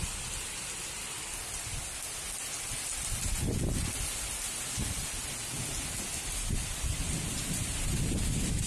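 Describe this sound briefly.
Heavy rain pouring steadily, a continuous hiss.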